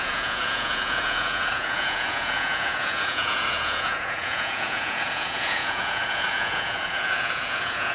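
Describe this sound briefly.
Handheld propane torch burning steadily, a loud even rushing hiss of flame.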